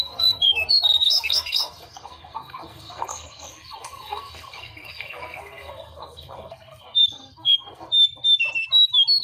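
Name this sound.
songbird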